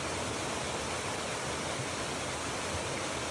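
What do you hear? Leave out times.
Steady rush of flowing stream water, an even hiss without breaks.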